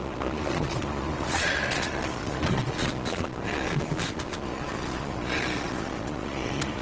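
A few short knocks and clicks, with some rustling, over a steady low hum, as someone moves about off camera.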